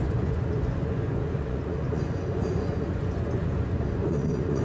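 Steady rumble and rush of a moving passenger train heard from inside an Amtrak coach as an opposing Amtrak train passes close alongside on the next track, with a louder surge a little over four seconds in.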